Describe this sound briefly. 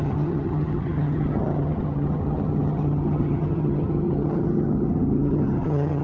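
Supercharged LS7 V8 of a Holden VF Commodore race car at full racing pace, heard from inside the cabin. The revs climb and break off again and again through upshifts, and fall away under braking.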